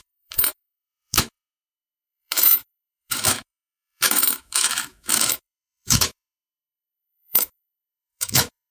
Münzen - Münze legen und aufheben, Steinboden
Putting down a coin onto a stone floor, picking up a coin from a stone floor
putting-down, picking-up, coin, field-recording, floor